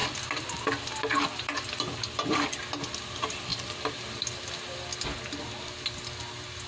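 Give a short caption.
Chopped garlic and onion sizzling in hot oil in a metal pot, with a utensil scraping and clinking against the pot as it is stirred.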